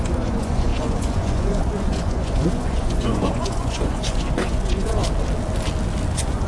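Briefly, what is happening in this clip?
Indistinct chatter of people some way off over a steady low background rumble, with scattered light clicks.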